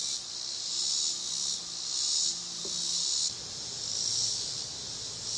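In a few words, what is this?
insects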